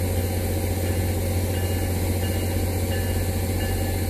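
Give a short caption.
Diesel engine of NJ Transit GP40PH-2B locomotive 4218 running with a loud, steady low drone. This is the noise the uploader took as the sign that this unit was the cause of the train's breakdown.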